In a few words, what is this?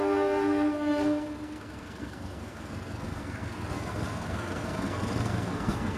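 train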